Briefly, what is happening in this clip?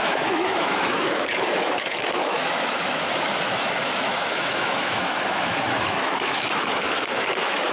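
Steady rush of stream water with a couple of sharp clicks.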